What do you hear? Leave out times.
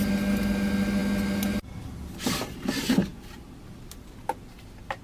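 A steady machine hum with a clear low tone and light wooden clicks as thin laser-cut plywood pieces are handled.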